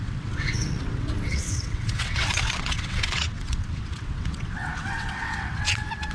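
A rooster crowing in the distance, one long held call of about two seconds near the end. Dry leaves crackle briefly in the middle as a baby macaque handles the leaf litter around her.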